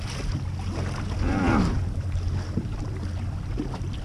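A boat's motor running with a steady low hum, with wind buffeting the microphone and river water splashing. A short voice sound comes about one and a half seconds in.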